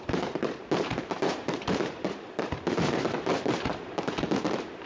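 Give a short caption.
Aerial firework shells bursting in a night display.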